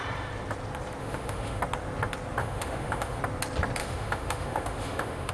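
Table tennis rally: the ball clicks sharply off the paddles and bounces on the table, about three or four clicks a second. The clicks start about a second in and stop near the end.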